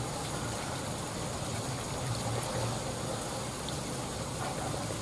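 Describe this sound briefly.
A river flowing past the bank: a steady, even rush of water.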